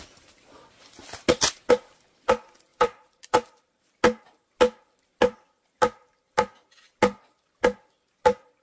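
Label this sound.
bamboo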